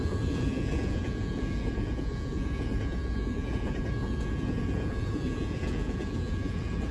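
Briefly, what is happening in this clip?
Double-stack intermodal container cars of a BNSF freight train rolling past close by: a steady, loud rumble of wheels on rail. Under it runs a constant two-pitch ringing tone from the grade-crossing signal.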